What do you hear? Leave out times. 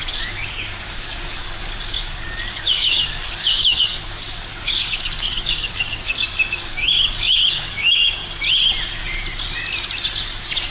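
Birds chirping and singing, a dense chorus of short, high calls and trills that overlap without pause.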